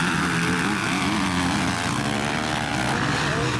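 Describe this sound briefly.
Several motocross bikes racing in a group, their engines revving, the pitch rising and falling as the riders work the throttle.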